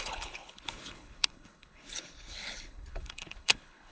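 Handling of a baitcasting rod and reel: rustling with a few sharp clicks, the loudest just before the end, as the reel is worked and readied for a cast.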